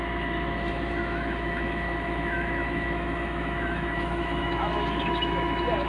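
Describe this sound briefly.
CAT 312B excavator's diesel engine running steadily: a constant drone with a thin high whine above it.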